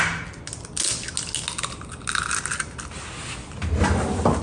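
Eggs being cracked into a mixing bowl: one sharp crack at the start, then smaller clicks and the crunch of shells being pulled apart.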